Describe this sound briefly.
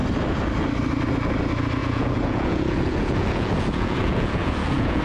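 Honda CRF450RL's single-cylinder four-stroke engine running under way, heard from on the bike over a steady rush of noise, its note rising and falling a few times with throttle and gear changes.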